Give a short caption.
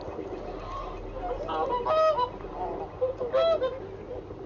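Canada geese honking.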